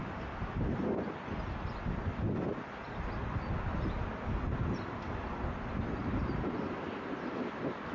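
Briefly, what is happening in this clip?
Airbus A320-214's CFM56 jet engines running at taxi power as the airliner taxis, heard as a steady noise.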